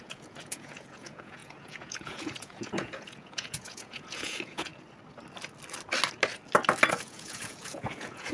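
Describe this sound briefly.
Close-miked eating sounds: chewing and mouth smacks of people eating biryani by hand, with occasional clinks of a spoon against a glass bowl. The small sounds come irregularly, a few louder ones standing out.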